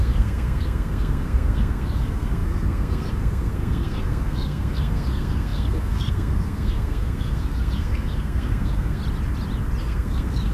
berlin: mergenthalerring - A100 - bauabschnitt 16 / federal motorway 100 - construction section 16: destroyed allotment
sparrows, crows, local trains, steps in the frozen snow and the distant drone of traffic
the motorway will pass through this point
the federal motorway 100 connects now the districts berlin mitte, charlottenburg-wilmersdorf, tempelhof-schöneberg and neukölln. the new section 16 shall link interchange neukölln with treptow and later with friedrichshain (section 17). the widening began in 2013 (originally planned for 2011) and will be finished in 2017.
sonic exploration of areas affected by the planned federal motorway a100, berlin.
january 2014